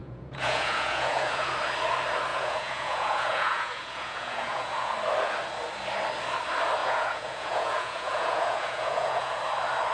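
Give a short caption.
A stiff brush scrubbing a foam-covered rubber floor mat, an uneven scratchy sound.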